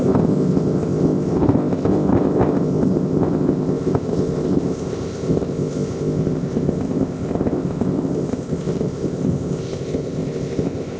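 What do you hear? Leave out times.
Motorcycle engine running on the move, heard from the bike itself, mixed with a rushing noise of wind and road.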